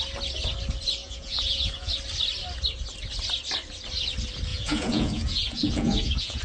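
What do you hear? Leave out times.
Small birds chirping rapidly and continuously, with wind rumbling on the microphone.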